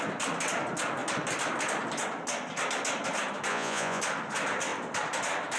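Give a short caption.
A horse's hooves striking a steel grate bridge deck in a quick, regular trotting beat, over a steady rolling noise from the cart wheels on the grating.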